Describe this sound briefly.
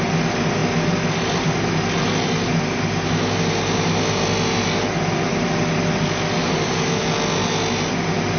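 A shoe-finishing machine is switched on.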